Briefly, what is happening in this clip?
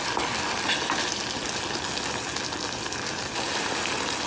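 Tomato sauce with sausage and vegetables sizzling steadily in a saucepan.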